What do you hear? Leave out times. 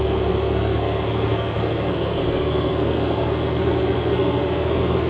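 Orion VII NG transit bus's Cummins ISL diesel engine and Allison B400R automatic transmission under way.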